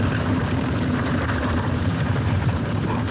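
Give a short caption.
Commencal Meta TR mountain bike ridden down a dirt singletrack: steady wind rush on the body-mounted camera's microphone over the rumble of the tyres on dirt, with small clicks and rattles from the bike.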